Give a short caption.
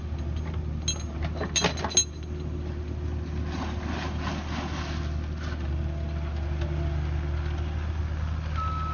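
Diesel engine of a Cat 304 mini excavator running steadily while it works.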